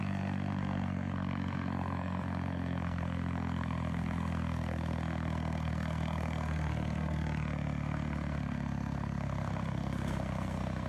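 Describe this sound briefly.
Farmtrac tractor's diesel engine running steadily under load as it hauls a heavily loaded sugarcane trolley, growing a little louder as it comes closer.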